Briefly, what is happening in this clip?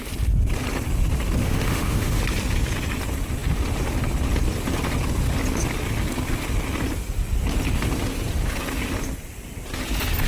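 Downhill mountain bike rolling fast over a loose gravel and rock trail: tyres crunching on stones, the bike rattling over the rough surface, with rushing wind on the camera.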